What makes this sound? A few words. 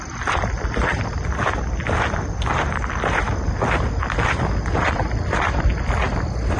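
footsteps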